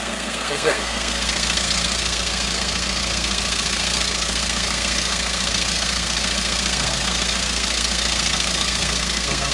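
Van engine idling steadily at close range.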